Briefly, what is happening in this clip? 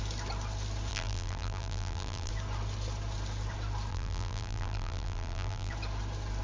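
Tractor engine running steadily while it drives a single-rotor rotary rake raking hemp straw. A steady mechanical whine and frequent short clicks and rattles from the rake's rotor and tine arms sit above the engine.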